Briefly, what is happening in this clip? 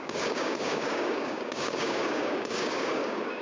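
A fireworks cake (multi-shot battery) firing without a break.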